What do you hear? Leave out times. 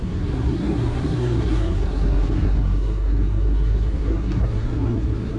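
Sport motorcycle riding at a steady speed, its engine a steady low drone with no clear revving.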